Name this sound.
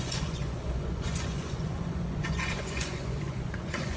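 garden tool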